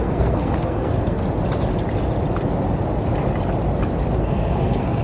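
Steady rush of flowing river water, with a few faint light clicks.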